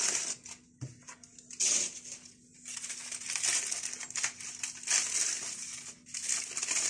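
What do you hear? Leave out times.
Aluminium foil being peeled and crumpled off containers.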